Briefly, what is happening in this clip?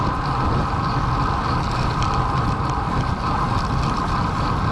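Continuous wind and road noise from a camera on a bicycle riding fast along a city street.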